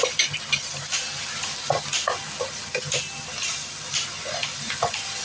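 Udon noodles, cabbage and beef sizzling in a non-stick wok while a spatula tosses them, with irregular light knocks and scrapes of the spatula against the pan.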